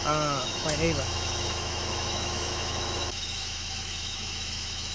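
Crickets and other night insects trilling steadily over the low, steady hum of an idling vehicle engine.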